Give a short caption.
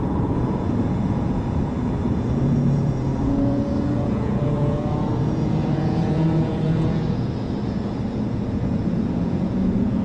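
Audi A4 TDI 170's four-cylinder turbodiesel driven hard, heard from inside the cabin: the engine note climbs and drops repeatedly as the car accelerates and slows through the corners, over steady road and wind noise.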